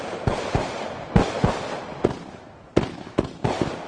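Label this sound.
fireworks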